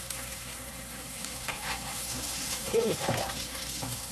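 Vegetable pancake batter sizzling gently in a frying pan, with faint scrapes and taps from a spatula. A brief vocal sound comes about three seconds in.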